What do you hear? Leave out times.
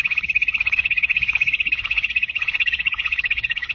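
Rapidly pulsed animal calls.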